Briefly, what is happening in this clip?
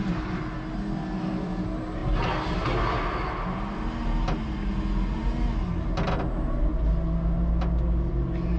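5-ton electric forklift driving and turning with a loaded pallet: a steady motor hum whose pitch rises and falls with speed.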